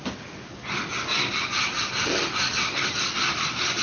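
Inkjet-printed freezer paper rubbed hard against a poplar board to burnish the print into the wood, in faint, quick back-and-forth rasping strokes starting about a second in.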